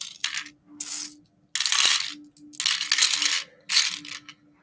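Small plastic Lego Technic pieces clattering as they are dropped by the handful into the plastic bed of a Lego Technic dump truck. About six separate clatters come in quick succession, roughly one every half second to a second.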